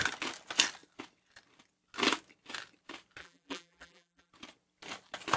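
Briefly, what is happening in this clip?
Crunching and chewing of hard roasted corn nuts (spicy Corn Nugz), a run of irregular sharp crunches.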